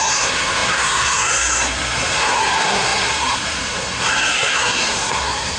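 Four long, wailing animal cries, each bending up and then down in pitch, spaced about a second apart.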